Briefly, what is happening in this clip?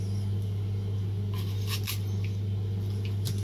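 Scattered sharp clicks and taps of a red plastic strawberry huller being handled and worked on strawberries, about six in all.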